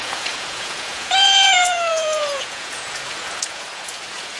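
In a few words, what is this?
cat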